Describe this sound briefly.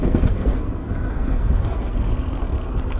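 Mountain bike riding over a dirt singletrack: a steady low rumble of tyres on dirt.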